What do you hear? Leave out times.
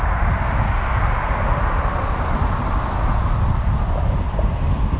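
Steady low rumble of wind and road noise from a moving car.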